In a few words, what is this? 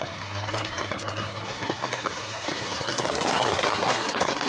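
rain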